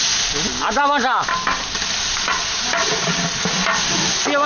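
Garlic-paste curry base frying and sizzling in oil in a large aluminium pot, stirred with a long metal ladle that scrapes and knocks against the pot. Two short wavering pitched calls come through, one about a second in and one near the end.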